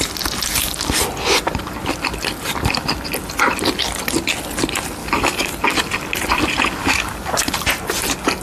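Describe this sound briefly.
Close-miked eating of grilled lobster meat under melted raclette cheese: biting and chewing as a dense run of small mouth clicks.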